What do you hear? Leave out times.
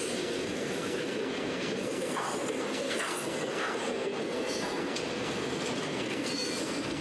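Freight cars of a Norfolk Southern manifest train rolling past close by: a loud, steady rumble of steel wheels on rail, with high-pitched wheel squeals coming and going.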